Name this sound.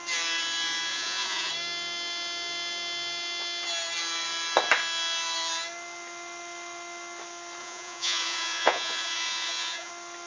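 power saw and planer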